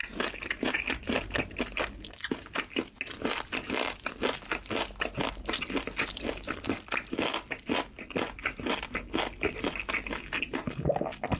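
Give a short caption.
Close-miked eating of barbecue-glazed chicken: biting and chewing with dense, irregular crunching and wet clicking, pausing briefly a couple of times.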